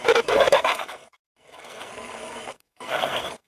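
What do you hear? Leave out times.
Milling machine cutting a steel plate, heard in short clips that stop abruptly: the spindle running and the drill or cutter chewing through the steel.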